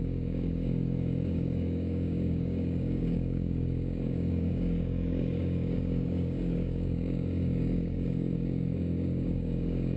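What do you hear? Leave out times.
Sportbike engines idling steadily, with no revving.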